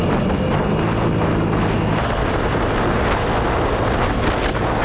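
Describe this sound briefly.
Wind rushing over the action camera's microphone on a moving Vespa S125 scooter, with the scooter's single-cylinder engine running steadily underneath.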